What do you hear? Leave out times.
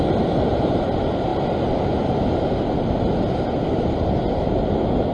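Ocean surf washing and breaking against a rock shore, with wind buffeting the microphone.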